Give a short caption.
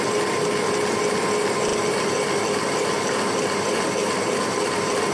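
Ceiling fan running steadily: a continuous even whoosh of moving air with a faint steady hum.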